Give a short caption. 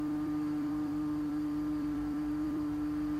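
A woman humming one long, steady 'mmm' on a single low note with closed lips: the M sound of yogic chanting, directed inward to make the body vibrate.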